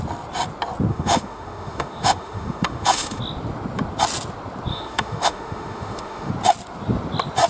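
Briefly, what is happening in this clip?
Ferrocerium rod struck again and again to shower sparks onto a pile of wood shavings.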